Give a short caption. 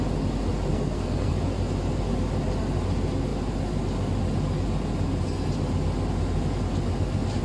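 Stainless-steel chili pepper dry-cleaning machine and processing line running.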